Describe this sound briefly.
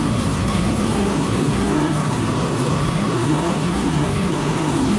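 Multi-purpose chopper-shredder-grinder machine running steadily, a continuous mechanical drone of its drive and blade rotor.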